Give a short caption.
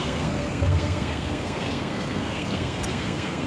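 Outdoor ambience of many birds chirping and calling.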